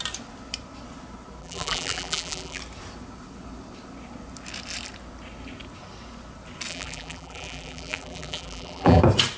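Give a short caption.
Aerosol contact cleaner sprayed through a thin straw nozzle into a phone's back-cover seam, hissing in three short bursts.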